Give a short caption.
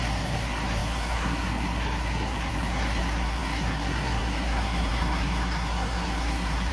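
Ford GT95 lawn tractor's engine running steadily as the tractor drives slowly around.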